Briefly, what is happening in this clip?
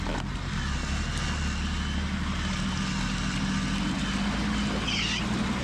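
Off-road vehicle engine running steadily at low revs.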